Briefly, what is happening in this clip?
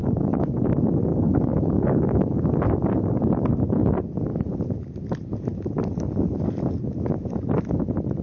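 Wind buffeting the microphone outdoors: a low, gusty rumble that rises and falls, with brief dips, scattered with short crackles.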